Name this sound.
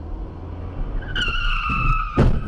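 car crash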